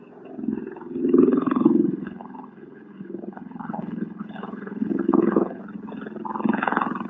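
Bell Boeing V-22 Osprey's twin proprotors in helicopter mode: a deep throbbing drone with rapid blade pulses, swelling and fading in loudness several times. A single sharp click comes near the end.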